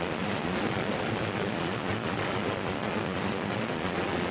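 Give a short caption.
Small waterfall cascading over rocks into a pool: a steady, even rush of water.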